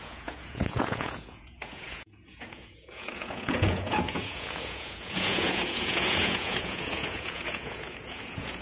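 A thin plastic grocery bag rustling and crinkling as a hand opens it and rummages through it, loudest in the middle to later part. A single sharp thump comes about half a second in.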